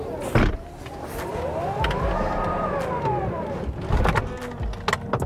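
Tesla Model X falcon-wing doors closing under power: an electric actuator whine that rises and then falls in pitch, with a thud about half a second in and a few knocks near the end as the doors shut.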